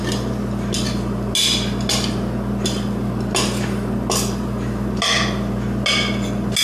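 Irregular knocks and clatters of a glass mixing bowl being tipped upside down and handled against the counter as bread dough is turned out of it, about ten in all with three louder ones, each ringing briefly.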